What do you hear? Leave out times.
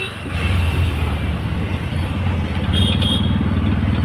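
Auto-rickshaw engine running and road noise heard from inside the open passenger cabin while riding.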